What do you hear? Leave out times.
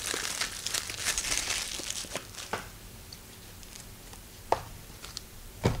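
Plastic foil trading-card pack wrapper being torn open and crinkled, with sharp clicks and taps of cards being handled.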